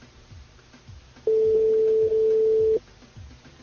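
Telephone ringback tone on an outgoing call: one steady beep about a second and a half long, the French-style ring signal that the called phone is ringing.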